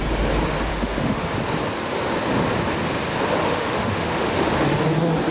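Steady rushing of a waterfall pouring down the cliff face, with a faint low hum coming in about four and a half seconds in.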